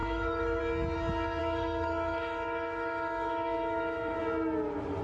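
Indian Railways diesel locomotive's horn sounding one long steady blast as the train approaches at speed. Its pitch drops as the locomotive passes, near the end, and the rush and rattle of the passing coaches takes over.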